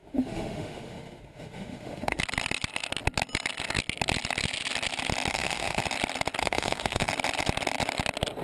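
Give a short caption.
A plastic bag rustling.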